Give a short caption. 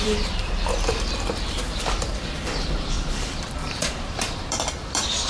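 Ceramic noodle bowls and a wire noodle strainer clinking and knocking against a steel stockpot while a bowl of noodle soup is made.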